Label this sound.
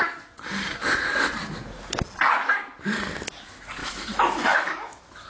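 dog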